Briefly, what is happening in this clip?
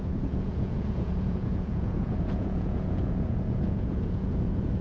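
Motorcycle running at a steady cruise, its engine drone mixed with heavy wind rush on the action camera's microphone.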